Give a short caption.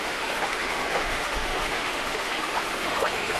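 Water in a home aquarium trickling and splashing steadily, with faint scattered ticks.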